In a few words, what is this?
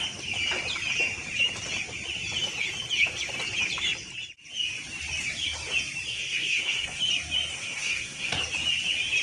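duckling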